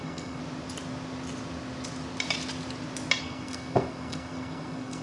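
Close-miked eating of a fast-food burger and fries: chewing and mouth smacks, with a few sharp clicks about two and a half, three and a quarter and four seconds in, the last the loudest. A steady low hum runs underneath.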